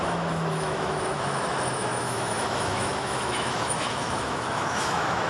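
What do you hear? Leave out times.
Street traffic: cars driving past, a steady wash of tyre and engine noise. The sound changes abruptly several times.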